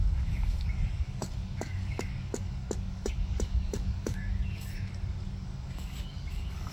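A tent stake being hammered into the ground: about nine quick, evenly spaced strikes, roughly three a second, starting about one and a half seconds in and stopping a little past the middle.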